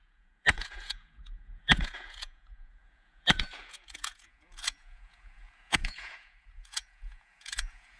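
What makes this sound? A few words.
shotgun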